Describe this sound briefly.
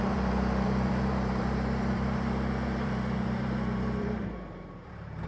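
Backhoe loader's diesel engine working under load as it pushes and levels dirt.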